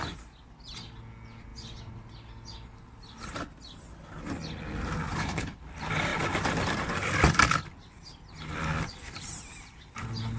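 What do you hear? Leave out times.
Electric motor and gear train of a radio-controlled Land Rover Defender scale crawler whining in repeated bursts of throttle as it crawls under load over grass and dirt.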